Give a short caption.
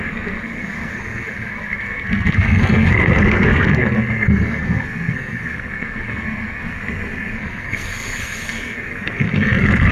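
Scuba breathing through a regulator underwater.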